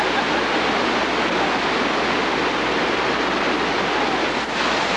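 Steady rush of whitewater pouring over a rock cascade into a river pool.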